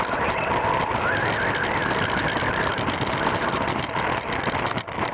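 HPI Blitz short-course RC truck with a brushless electric motor, heard from a camera mounted on it: a dense, steady rush of drivetrain and tyre noise, with a high motor whine that wavers up and down from about one and a half seconds in.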